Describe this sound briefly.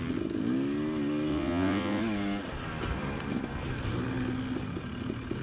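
Off-road dirt bike engine revving up and down over and over as the throttle is worked.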